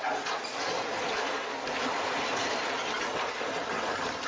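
Mobile crane on a barge overbalancing and toppling while holding a boat: a continuous rumbling, clattering crash of steel, with many irregular knocks, as the boat splashes down into the water.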